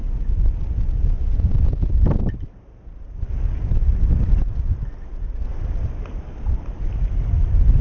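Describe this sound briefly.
Wind buffeting the microphone in loud, gusting rumbles over the wash of ocean surf.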